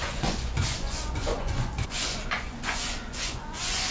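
Paintbrush strokes brushing chalk paint along a floor lamp's pole: a run of short rubbing swishes, about three a second.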